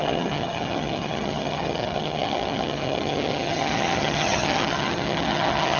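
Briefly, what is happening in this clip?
Turbofan engines of a Super Air Jet Airbus A320 running as the airliner rolls along the runway, a steady jet roar with whining tones.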